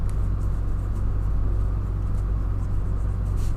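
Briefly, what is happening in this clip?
Light rustling and scattered soft clicks of trading cards and their packaging being handled, over a steady low hum.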